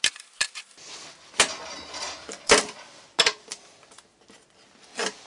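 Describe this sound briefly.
Thin wooden guide strips being pried off a plywood board and set down on it: a series of sharp wooden clacks, about six, with scraping and the peeling of double-sided tape between them.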